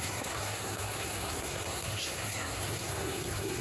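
Steady cooking hiss from a steel kadhai of boiled chowmein noodles over a lit gas burner, with a few faint ticks.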